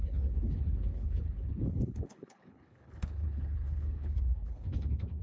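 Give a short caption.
A game-drive vehicle on the move: a heavy, uneven low rumble of engine and road mixed with wind buffeting the microphone.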